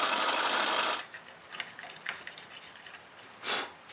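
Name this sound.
drill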